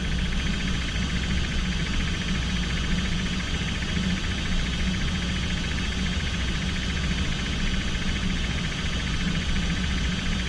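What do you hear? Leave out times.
Engines of an aircraft in flight, heard from inside the cockpit: a loud, unchanging low drone with a steady high whine over it.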